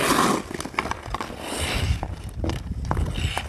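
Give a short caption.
Hockey skate blades carving and scraping on outdoor ice, with the stick blade clicking against the puck and ice during stickhandling: many sharp clicks over continuous scraping.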